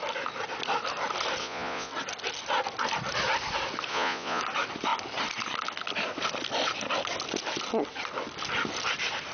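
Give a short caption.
Two dogs, a Rottweiler mix and a grey dog, play-fighting: a busy run of quick scuffling and mouthing sounds.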